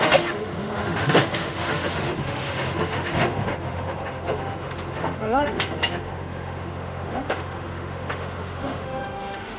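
A JCB 3DX backhoe loader's diesel engine runs steadily under load as the backhoe digs and loads soil. Occasional sharp knocks come from the bucket and the dirt.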